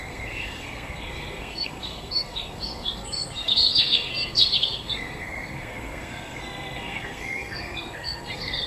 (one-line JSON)
{"title": "Egenolfstraße, Limburg an der Lahn, Deutschland - Vogelstimmen am Morgen", "date": "2022-05-13 05:30:00", "description": "Frühmorgendliches Vogelstimmenkonzert in der Egenolfstraße in Limburg an der Lahn", "latitude": "50.38", "longitude": "8.07", "altitude": "150", "timezone": "Europe/Berlin"}